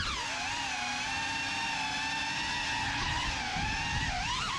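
Geprc Cinelog 35 FPV quadcopter's motors and propellers whining at a steady high pitch, with sharp throttle surges that bend the pitch up and back just after the start and again near the end.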